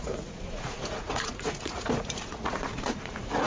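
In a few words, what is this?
plaster pouring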